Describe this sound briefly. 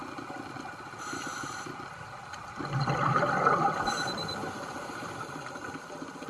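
Scuba diver breathing through a regulator, heard underwater.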